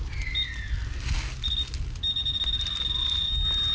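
High-pitched steady tone of a metal detector sounding over a target in the hole, a couple of short beeps at first, then held unbroken from about two seconds in. The target reads as a large piece of metal.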